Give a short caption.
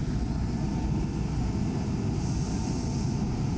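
Steady low machine rumble from a DMG Mori NLX 4000 CNC turning centre running a cutting cycle.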